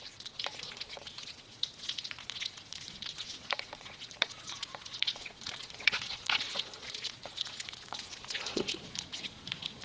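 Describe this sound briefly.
Cocker spaniel puppies lapping and smacking at a plate of wet gruel: a dense, irregular patter of small wet clicks.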